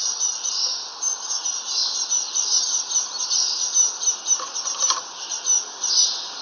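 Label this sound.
songbird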